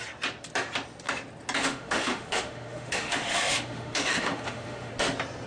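A metal utensil clattering and scraping against a pan in an irregular run of sharp knocks and short scrapes, as burnt food is worked at in the dish.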